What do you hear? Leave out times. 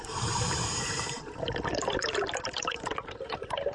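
A scuba diver breathing through a regulator underwater: a thin hiss on each slow inhale.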